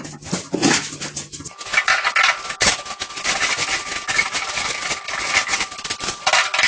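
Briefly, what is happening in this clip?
Metal parts of a gas stove top being handled and lifted off: irregular clicks, knocks and scraping on the steel hob.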